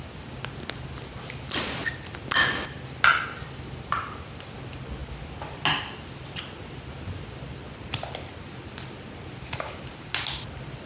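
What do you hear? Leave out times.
Irregular clicks, taps and short scrapes of small hard-plastic toys and containers being handled and set down, with a few longer rustling passages.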